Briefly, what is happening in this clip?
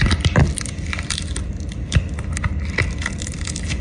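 Fingers squeezing and pulling apart fluffy Play-Doh Super Cloud slime in its plastic tub close to the microphone: irregular soft crackles and crunches.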